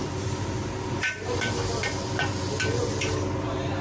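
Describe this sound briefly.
Wok burner running loudly under noodles frying in a large iron wok.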